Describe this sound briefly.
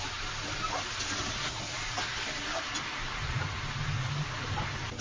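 Chicken pieces sizzling in oil and spice paste in a metal kadai as a flat metal spatula stirs and scrapes them, with scattered clicks of the spatula against the pan. This is the slow frying-down (kosha) stage of the curry.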